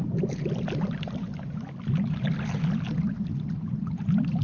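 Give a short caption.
Underwater water noise: a steady low rumble with bubbling and gurgling.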